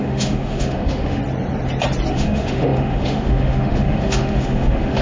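Steady low hum of kitchen equipment, with scattered soft sticky clicks as pizza dough is pulled and pinched off by hand.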